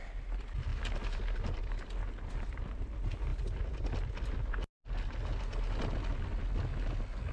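Wind buffeting on a camera mounted to a mountain bike riding down a rocky dirt singletrack. The low rumble runs under many small clicks and rattles from the bike and the tyres on loose stones. The sound cuts out for a split second about four and a half seconds in.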